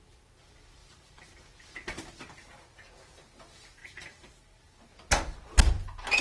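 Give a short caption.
Apartment front door opening with a click, someone coming in with a bag amid small knocks and rustles.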